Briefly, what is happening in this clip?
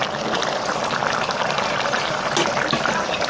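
Chicken curry gravy bubbling in a steel pan, a steady crackle of small pops.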